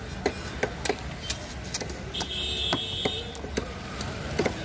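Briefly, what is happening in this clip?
A heavy knife chopping and cutting into a whole tuna on a wooden board.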